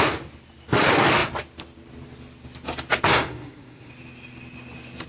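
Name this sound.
board knocking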